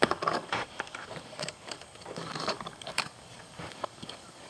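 Scattered light clicks and rattles of small screws and a hand tool being handled on a workbench while the fuel primer pump is screwed back onto its filter housing, with a few sharper clicks spread through.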